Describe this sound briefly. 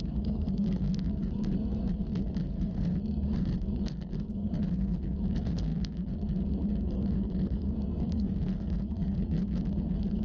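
Wind and road rumble on a bicycle-mounted GoPro while riding on a paved path, sped up: a steady loud rumble peppered with frequent small knocks and rattles from bumps.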